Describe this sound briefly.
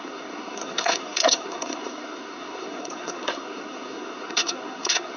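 A handful of scattered, short clicks of keys or taps on a tablet's keyboard, over quiet room tone.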